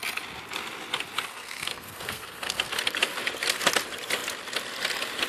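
Large 3D-printed plastic RC vehicle driving over rough asphalt: a steady whirring clatter from its drivetrain and wheels, with rapid, irregular clicks and rattles from the plastic parts.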